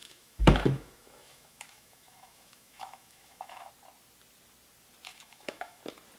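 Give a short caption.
Packaging being handled, crinkled and torn open.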